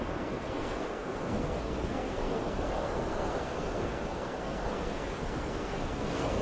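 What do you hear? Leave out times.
Ocean surf breaking on a sandy beach, a steady rush of noise, with wind blowing across the microphone.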